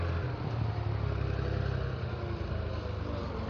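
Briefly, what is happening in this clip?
Farm tractor engine running steadily as it pulls a cultivator through the soil.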